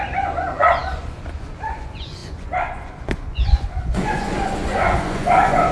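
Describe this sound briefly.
Dogs barking: a few short barks with pauses between them.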